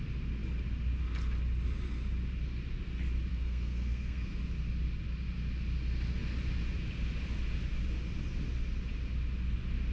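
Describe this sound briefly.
Hurricane wind and driving rain: a steady low rumble of gusting wind over the hiss of rain, with a faint steady high whine and a few light ticks.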